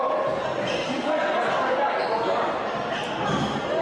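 Indistinct voices of players and spectators echoing in a large indoor gym, with a basketball bouncing on the court.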